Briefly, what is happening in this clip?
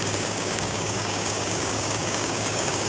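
Sea surf breaking and washing in over a rocky shoreline.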